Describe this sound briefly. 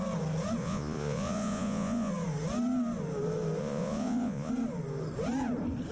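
Brushless motors and propellers of a 5-inch FPV racing quadcopter heard from an onboard camera, a whine that rises and falls with the throttle during fast, low flying.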